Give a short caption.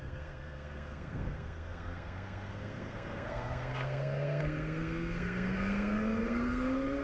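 2022 BMW S1000RR inline-four sportbike engine under way at low revs, its pitch stepping between gears.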